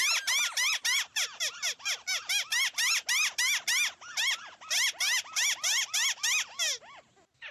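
Crake (tikusan) calling, a lure recording: a fast series of loud, arched chirps, about five a second, with a short break past the middle, breaking off about six and a half seconds in.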